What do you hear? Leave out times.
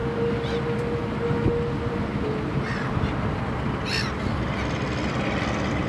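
Steady low vehicle rumble.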